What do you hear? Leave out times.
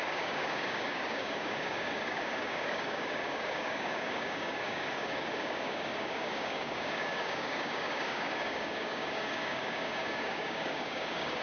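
Helicopter in cruise flight heard from inside the cabin: a loud, constant engine and rotor noise with a thin, steady high whine on top.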